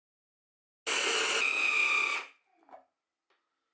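Braun hand blender with its chopper attachment running in one burst of about a second and a half, the blade whirring through frozen banana chunks and orange juice over a steady motor whine, blending them into soft banana ice cream. It cuts off, and a few faint knocks follow.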